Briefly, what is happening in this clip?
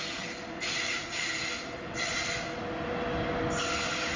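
Passing train of an NS Class 186 Traxx electric locomotive and ICRm coaches: a steady running rumble.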